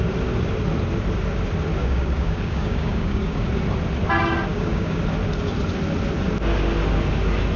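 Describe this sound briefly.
Steady road-traffic rumble.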